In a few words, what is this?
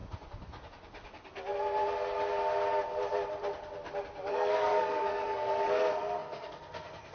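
train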